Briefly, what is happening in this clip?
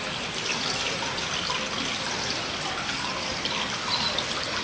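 Steady trickling, splashing water, with small drips.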